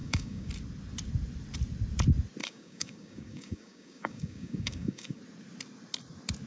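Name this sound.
knife chopping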